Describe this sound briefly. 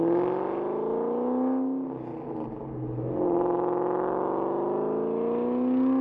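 A 2003 Ford Mustang SVT Cobra's Whipple-supercharged 4.6-litre V8 driving past and pulling hard away. Its pitch falls as it goes by.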